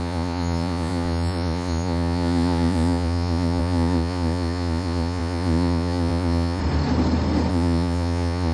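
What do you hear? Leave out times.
On-board sound of a 1999 NovaBus RTS transit bus with its Cummins ISC straight-six diesel engine running steadily.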